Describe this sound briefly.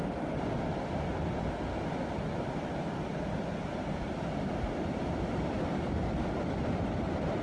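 Steady rush of sea surf washing against rocks, with wind rumbling on the microphone.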